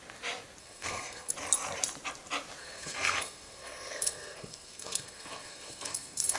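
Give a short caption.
A dog playing tug-of-war with a rope toy: irregular short noisy sounds from the dog and the tugging.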